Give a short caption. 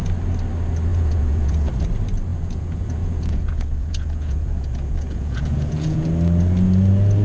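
Honda Civic Type R EP3 with an HKS exhaust line, heard from inside the cabin while driving.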